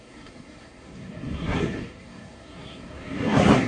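Vehicles passing on a road: two swelling whooshes that rise and fade, the louder one near the end.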